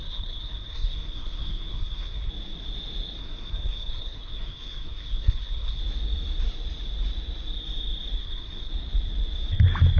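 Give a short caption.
Steady high-pitched chorus of crickets trilling continuously.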